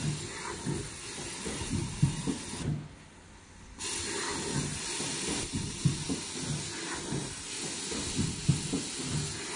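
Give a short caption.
Richpeace automatic foldable KN95 mask production line running.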